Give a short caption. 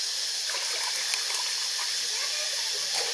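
Soft trickling and lapping of pond water around a swimming macaque, over a steady hiss.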